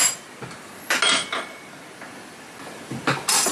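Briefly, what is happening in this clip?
Metal parts clinking and knocking in about five short, sharp bursts: a steel support strap and half-inch bolts being handled and fitted back onto the Ponsness Warren Autodrive's base.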